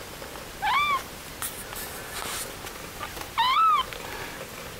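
Two-week-old RagaMuffin kittens mewing: two short mews about three seconds apart, each rising and then falling in pitch.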